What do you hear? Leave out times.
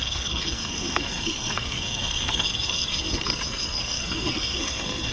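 Night insects, crickets and bush crickets, trilling in repeated pulsed bursts at several pitches.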